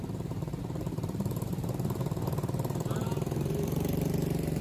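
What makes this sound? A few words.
engine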